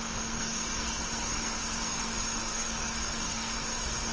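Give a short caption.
Steady low electrical hum with a faint even hiss: quiet room tone, with no other sound.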